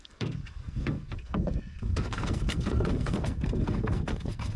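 Irregular knocks and clatter of gear against an aluminum boat, starting about half a second in, over a steady low rumble.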